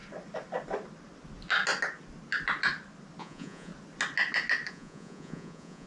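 Light, sharp clicks and taps in three short clusters, the last a quick run of about four clicks.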